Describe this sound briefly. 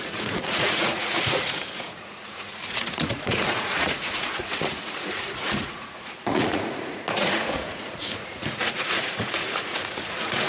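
Cardboard box and its paper and plastic packing being pulled open and rummaged through: irregular crackling and rustling with scattered sharp clicks.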